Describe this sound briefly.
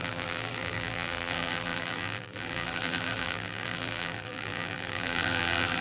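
Longarm quilting machine running, its needle stitching rapidly through the quilt layers in a steady mechanical chatter.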